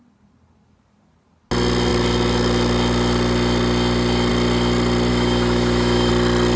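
A machine hum, steady and loud at one unchanging pitch, starts suddenly about two seconds in and runs on without change.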